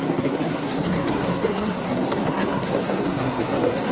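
Miniature 1.5-inch-scale live-steam train rolling past on 7.5-inch-gauge track: a steady rumble of steel wheels under the loaded riding cars and boxcars, with a quick, regular clicking of about three to four beats a second.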